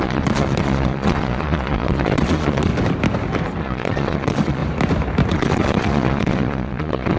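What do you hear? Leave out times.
Fireworks display.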